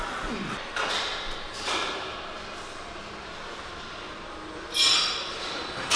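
Weight-room sounds: light metallic clinks and knocks from a Smith machine's bar and plates, with a few short, sharp noisy bursts.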